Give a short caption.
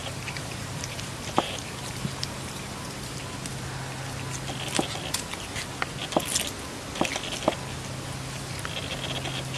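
Vervet monkeys chewing and nibbling on sweet potato: faint, scattered small crunches and clicks.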